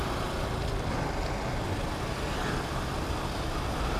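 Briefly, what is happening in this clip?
Motorcycle running steadily while ridden through city traffic, with wind rumbling heavily on the microphone.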